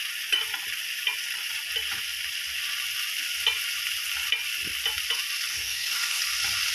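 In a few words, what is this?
frying pan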